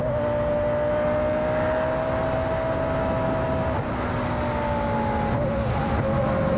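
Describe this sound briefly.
Formula 1 car's V10 engine at high revs.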